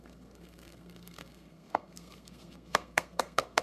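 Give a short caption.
Crisp crusts of freshly baked homemade mini baguettes being squeezed and torn open by hand, giving a crispy sound.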